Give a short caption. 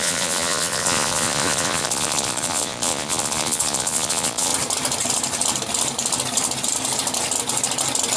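Engines of modified muscle cars, among them a Monte Carlo SS, a Plymouth 'Cuda and a 1969 Chevelle, idling loudly as the cars drive slowly past one after another.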